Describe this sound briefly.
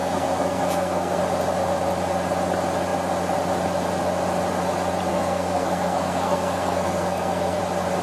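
Steady drone of a Bombardier Dash 8 Q400's two Pratt & Whitney PW150A turboprops and propellers heard from inside the flight deck in flight, a constant low hum under a steady rushing noise.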